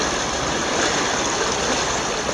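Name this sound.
water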